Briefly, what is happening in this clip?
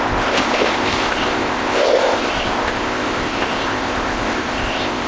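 A river running high and fast in the monsoon: a steady rush of water.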